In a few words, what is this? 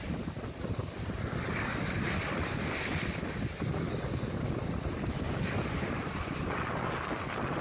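surf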